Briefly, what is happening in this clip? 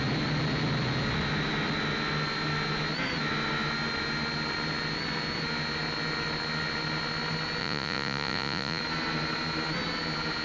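Syma X5C quadcopter's four small electric motors and propellers whining steadily in flight, heard from the drone's own camera.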